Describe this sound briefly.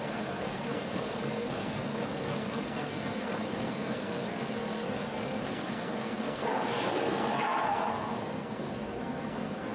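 Steady mechanical hum and hiss of running machinery.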